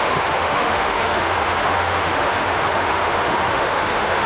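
Steady rush of a shallow river running over rocks, with a low steady hum underneath.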